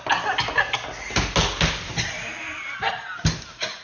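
Children coughing and gasping in several short, loud bursts, reacting to the burn of 2X spicy chicken ramen.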